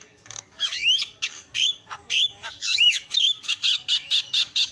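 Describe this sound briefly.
Javan myna calling loudly: a fast, varied string of sharp whistled notes and rising and falling glides, broken by harsh squawks.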